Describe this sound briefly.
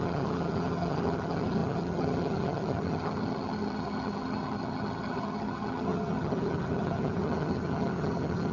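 Blomberg WNF9448 front-loading washing machine spinning its drum on an intermediate spin: a steady motor hum with a held whine.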